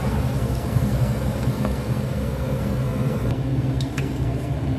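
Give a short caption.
Bottle gourd kofta balls deep-frying in hot oil in a steel kadai, with a steady sizzle throughout. The sizzle flares up briefly each time a fresh raw ball is dropped into the oil.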